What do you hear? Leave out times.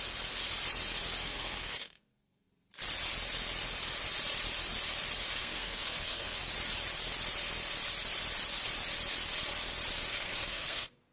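DeWalt DCF897 3/4-inch brushless cordless impact wrench hammering on truck wheel nuts through a 41 mm impact socket. It runs in four long bursts of steady rattling impacts.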